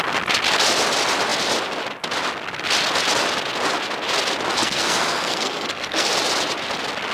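Wind rushing over the microphone of a camera carried on a moving bicycle, a steady noisy rush that swells and dips.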